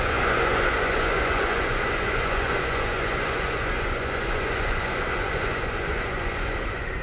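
One long, slow exhale close to a clip-on microphone, a steady breathy hiss that fades a little toward the end, taken during a held neck stretch.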